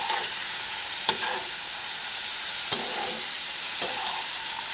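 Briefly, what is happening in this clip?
Sliced green vegetable stems sizzling as they fry in oil in a non-stick frying pan.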